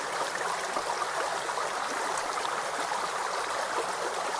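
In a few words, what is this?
river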